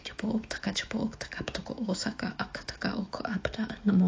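A voice rapidly vocalising 'light language': a fast stream of short, non-word syllables, partly whispered, broken up by many quick clicks of the tongue and lips.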